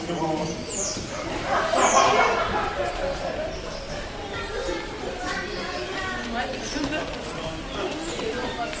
Carre Curial, Chambéry, France - Carré Curial
En sortant de la médiathèque, la cour du Carré Curial, étourneaux dans les platanes, aire de jeu, passants.